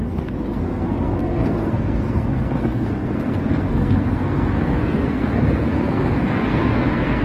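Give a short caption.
Road traffic rumble, growing steadily louder.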